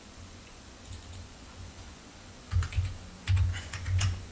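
Computer keyboard keys tapped in a quick run of about five or six strokes, starting a little under three seconds in, typing a value into a CAD dimension box.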